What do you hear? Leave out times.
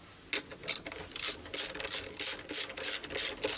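Hand screwdriver turning screws out of a plastic car seat base.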